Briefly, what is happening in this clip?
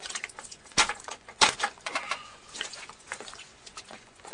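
Water dripping in quick, irregular drips from a cut PEX hot-water line: the last water left in the line after the supply was shut off. A few sharper knocks stand out among the drips.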